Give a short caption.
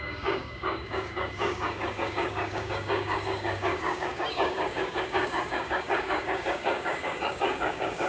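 Large-scale model trains running on garden-railway track with a steady rhythmic clatter.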